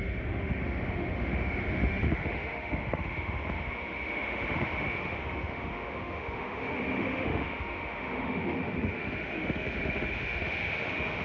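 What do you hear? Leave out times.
Beach ambience: small waves washing onto the shore under a steady rush of noise, with faint voices in the background.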